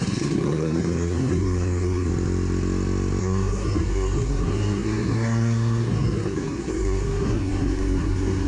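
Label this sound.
dirt bike engine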